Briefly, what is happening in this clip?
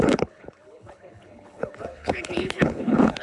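Pool water sloshing and splashing against a phone held at the water's surface.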